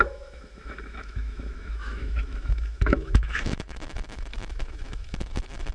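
Wind rumbling on the microphone. From about three seconds in, a mountain bike rolls close by over loose stony ground, its tyres crunching on stones and the bike rattling in quick, irregular clicks.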